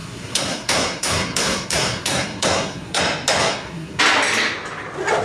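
Hammer tapping a pin punch to drive a roll pin into the steel body of a wireline running tool. About a dozen quick, ringing metal-on-metal strikes, roughly three a second, begin less than half a second in.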